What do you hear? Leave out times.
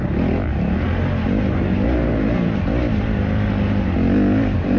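Honda CRF150RB dirt bike's four-stroke single-cylinder engine running under load on a trail ride, its pitch rising and falling again and again with the throttle.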